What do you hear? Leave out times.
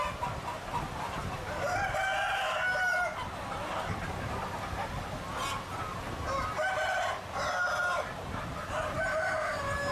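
Roosters crowing, about five long crows one after another, over the steady clucking of a large, crowded flock of chickens.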